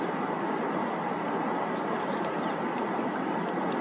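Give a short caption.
Insects trilling in a field ambience: rapid pulsed trills that come and go, with a constant thin high-pitched whine, over a steady background noise.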